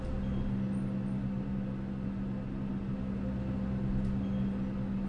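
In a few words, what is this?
hum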